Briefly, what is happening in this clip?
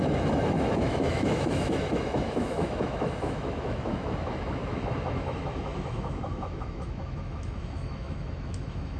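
MBTA Commuter Rail passenger train rolling past at track speed, its coach wheels clicking over rail joints.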